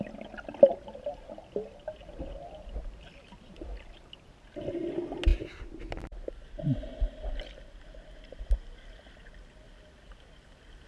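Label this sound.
water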